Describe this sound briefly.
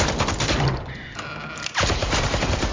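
Film gunfire: several loud bursts of rapid gunshots.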